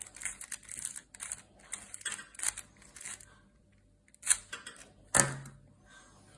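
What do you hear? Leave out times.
Hollow plastic balls of a ball cube puzzle clicking and rattling against each other as the puzzle is twisted and rearranged by hand.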